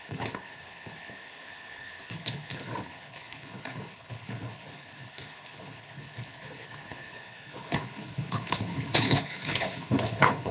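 Plastic K'nex rods and connectors clicking, snapping and rattling as they are handled and pushed together by hand: scattered light clicks, growing busier about seven and a half seconds in.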